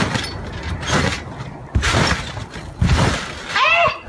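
Someone bouncing on a backyard trampoline: a run of landings on the mat, each a short thump and rustle, about a second apart. Near the end comes a short vocal cry.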